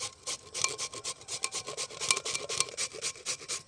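A carrot being grated by hand on a stainless steel grater: a fast run of even strokes, about five a second, that stops shortly before the end.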